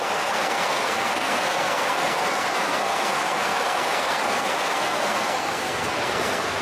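Running stream water rushing steadily.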